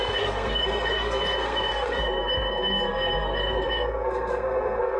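Menards O-scale Santa Fe F3 diesel model locomotive running on the layout, with a steady diesel rumble and a high, evenly pulsing ring like a bell that stops about four seconds in. A few sharp clicks come in the second half.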